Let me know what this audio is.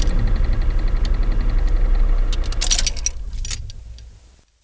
Sound effects > Vehicles
Car Engine Starting/Stopping
The sound of a car engine starting and stopping. Recorded with a 1st Generation DJI Mic and Processed with ocenAudio
car, engine, motor, starting, stopping, vehicle, vroom